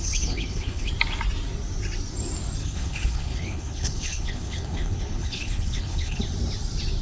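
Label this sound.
birds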